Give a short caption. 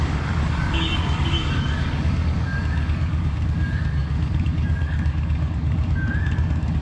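Street traffic.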